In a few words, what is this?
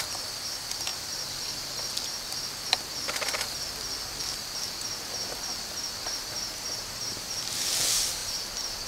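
insect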